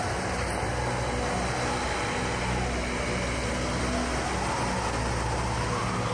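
Trailer sound-design drone: a steady, dense low rumble with held low notes and a thin tone that slowly rises and falls above it.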